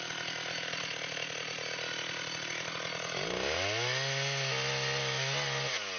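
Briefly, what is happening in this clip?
Chainsaw cutting a fallen oak log. The engine speed swings down and back up several times.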